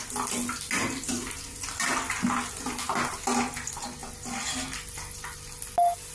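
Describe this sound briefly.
Garlic cloves and curry leaves sizzling in hot oil in a stainless steel pan during tempering, with a steel ladle clinking and scraping against the pan as they are stirred.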